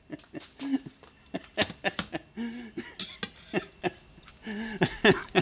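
A man coughing and chuckling in short bursts, with brief low voiced sounds between sharp breathy stripes.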